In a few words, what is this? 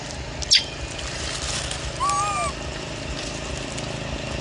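monkey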